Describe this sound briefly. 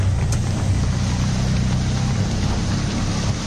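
Auto-rickshaw engine running steadily while driving, heard from inside the open cabin, with a steady hiss of heavy rain and wet road underneath.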